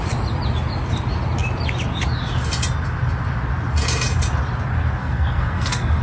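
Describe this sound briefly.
Outdoor background: a steady low rumble with a few short, high chirps and light clicks scattered through it.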